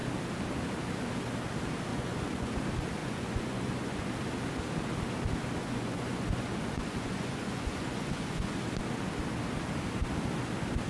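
Steady hiss of background noise, with scattered faint clicks and a few low thumps; no voice.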